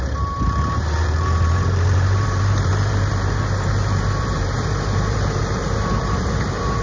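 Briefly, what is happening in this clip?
Diesel engine of a Cat hydraulic excavator running under load as it digs and moves soil.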